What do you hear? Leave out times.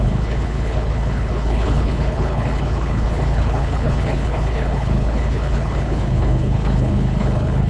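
Kanga mini loader engine running steadily while the machine is worked, its note shifting a few times as it is driven back and forth.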